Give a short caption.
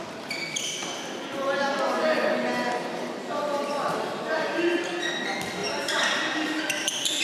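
A handball bouncing on the wooden floor of a sports hall as it is dribbled and passed. Players' shouts and voices echo through the large hall around it.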